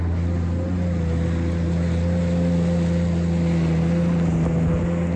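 Jet ski engine running steadily at speed, its pitch nearly constant, over the rush of water and spray along the hull.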